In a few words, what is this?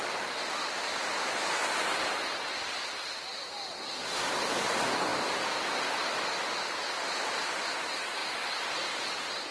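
sea waves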